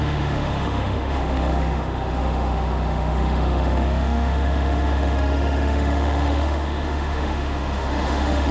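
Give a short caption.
Honda Monkey 125's single-cylinder four-stroke engine running while ridden, its note rising and falling as it speeds up and eases off.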